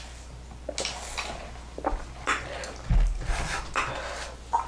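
Sipping sounds through a straw, then a dull thump about three seconds in as a large paper drink cup is set down on the table. Small clicks and rustling handling noises follow near the end.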